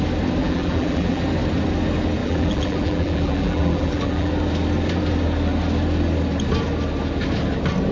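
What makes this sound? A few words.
skid steer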